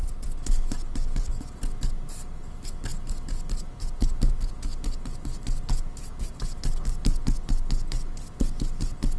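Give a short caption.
Flat paintbrush scrubbing acrylic paint onto paper: a continuous run of short, scratchy brush strokes.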